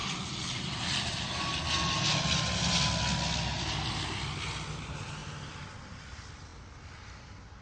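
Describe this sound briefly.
Airliner flying overhead.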